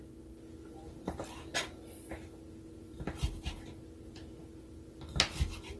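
Kitchen knife slicing smoked sausage on a plastic cutting board: faint, irregular taps as the blade goes through and meets the board, a little louder near the end.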